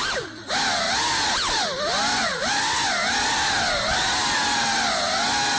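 GEPRC Cinelog 35 cinewhoop's brushless motors and ducted propellers whining loudly, the pitch rising and falling constantly with the throttle, with a brief dip about two-thirds of half a second in.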